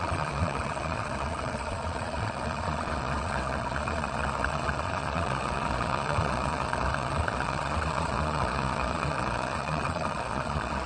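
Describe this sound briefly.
Yamaha two-stroke outboard engine running steadily while fogging oil is sprayed into its intake to coat it for winter storage.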